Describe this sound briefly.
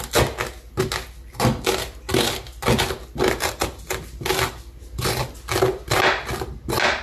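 A metal spoon scraping seeds and stringy pulp out of a halved raw spaghetti squash in quick repeated strokes.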